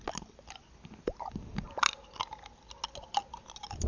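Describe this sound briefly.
Long fingernails tapping rapidly on teeth, mixed with wet chewing and clicking mouth sounds, picked up very close by an earphone microphone.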